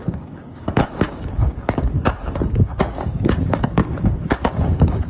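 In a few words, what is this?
fireworks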